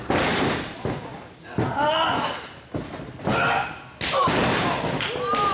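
Wrestlers' bodies landing on a wrestling ring's mat: a few heavy thuds a second or two apart, with shouts and yells between them.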